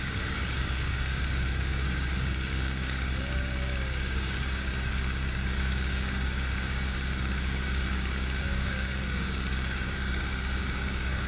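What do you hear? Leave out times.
A biplane's radial engine and propeller running steadily at cruise power, a constant drone, heard from the top wing under heavy wind rush on the microphone.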